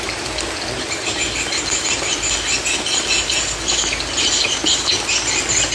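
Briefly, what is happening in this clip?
Trains of rapid, high-pitched chirping calls from small animals, repeating on and off over the steady hiss of rain falling on a pond.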